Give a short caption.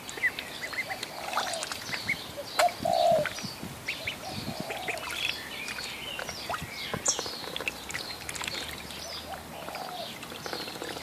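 Indian runner ducklings peeping, with many quick high chirps and small splashes and clicks as they swim and dabble in shallow water.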